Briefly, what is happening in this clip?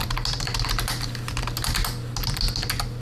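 Typing on a full-size backlit computer keyboard.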